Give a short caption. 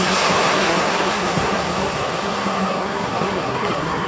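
A JNR Class DE10 diesel-hydraulic locomotive idling with a steady low hum.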